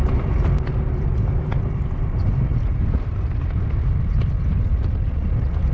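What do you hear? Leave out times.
Wind buffeting the microphone: a steady low rumble, with faint scattered ticks over it.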